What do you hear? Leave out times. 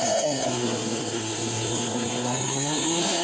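Isuzu VehiCROSS V6 engine revving hard under load.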